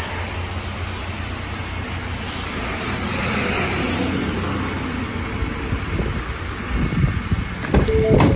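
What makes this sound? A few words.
car door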